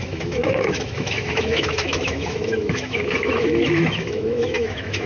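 Domestic pigeons cooing repeatedly, with a brief louder sound about half a second in.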